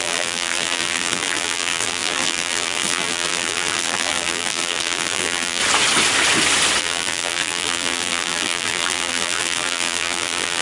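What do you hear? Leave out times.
Heavy rain falling steadily.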